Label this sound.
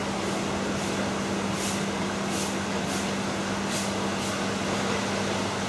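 background hum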